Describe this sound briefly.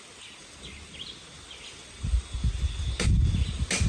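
Outdoor ambience.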